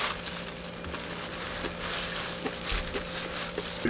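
Close-up chewing of crispy fried chicken and rice, with soft irregular crunches and crackles over a faint steady hum.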